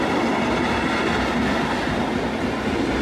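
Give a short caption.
Passenger train of blue-and-white coaches passing close by at a level crossing.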